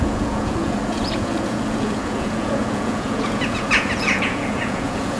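A quick cluster of short bird calls about three and a half seconds in, with a fainter call about a second in, over a steady low background rumble.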